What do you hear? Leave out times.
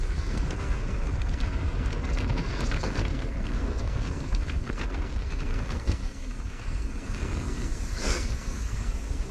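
Wind rushing over the helmet- or body-mounted action-camera microphone and mountain bike tyres rolling over a dirt trail at speed, a steady rumbling noise.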